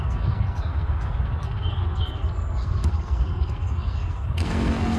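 A push sprayer's pump switches on about four and a half seconds in and runs with a steady hum, circulating the tank to agitate and mix the spray solution. Before it starts there is only low outdoor noise with a few faint bird chirps.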